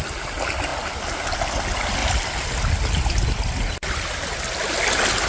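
Calm sea water lapping softly against shore rocks, a faint steady wash with a low rumble underneath. The sound cuts out for an instant a little after three and a half seconds in.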